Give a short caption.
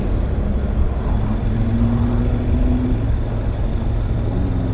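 Honda NC 750's parallel-twin engine under way on a mountain climb, its pitch rising and falling as the throttle opens and closes. Heavy wind rumble on the handlebar-mounted microphone.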